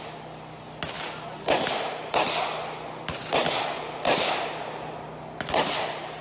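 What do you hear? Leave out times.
Aerial fireworks launching and bursting in quick succession.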